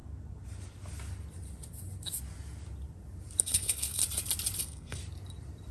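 A glass test tube of water and alcohol is lifted from a wire rack with a few light clinks. Then it is shaken hard for about a second, a quick rattling slosh of liquid, over a steady low hum.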